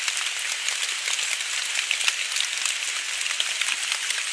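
Steady rain pattering on wet leaf litter and dead wood, a soft even hiss with many small irregular drip ticks.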